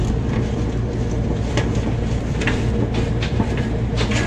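Broccoli florets being moved around by hand on a metal baking sheet: scattered soft taps and rustles, a few per second, over a steady low hum.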